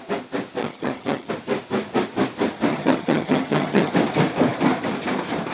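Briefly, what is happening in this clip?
Southern Railway N15 'King Arthur' class steam locomotive 30777 pulling away with its train, its exhaust beating in a steady, even rhythm over the hiss of steam from the open cylinder drain cocks.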